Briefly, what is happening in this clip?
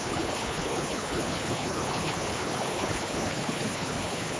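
Waterfall rushing with a steady, loud roar, running heavy after recent rain.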